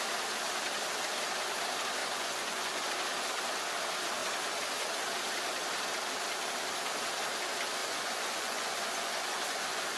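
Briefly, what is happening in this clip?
Kubota ER470 four-row combine harvester running steadily under load while cutting and threshing rice.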